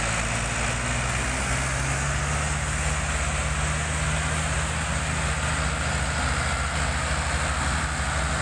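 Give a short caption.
Tractor diesel engine working hard under heavy load, hauling an overloaded sugarcane trolley.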